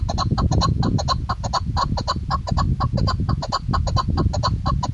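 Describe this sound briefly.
Female chukar partridge calling a long, rapid, evenly spaced run of clucking 'chuck' notes, with wind noise on the microphone underneath.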